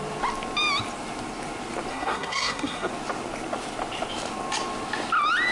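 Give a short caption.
Scottish Fold–British Shorthair kittens mewing.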